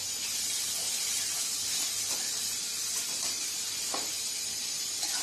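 Corned beef, sausage and garlic frying in margarine in a wok, sizzling steadily, with a spatula scraping and clacking against the pan a few times.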